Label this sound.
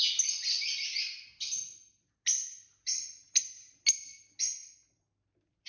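lovebird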